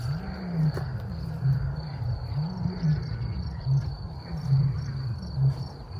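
Crickets chirping in a steady high trill, with a low wavering sound that swells and fades about once a second underneath.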